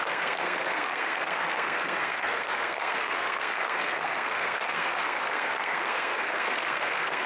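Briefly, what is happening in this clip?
Audience applauding, a steady, unbroken round of clapping that holds at one level throughout.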